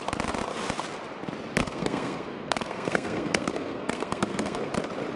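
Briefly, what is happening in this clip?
Fireworks finale going off without pause: dense, overlapping bangs and crackling from aerial shells and comet effects.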